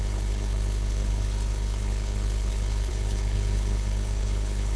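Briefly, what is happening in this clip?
Steady electrical mains hum and hiss on the recording.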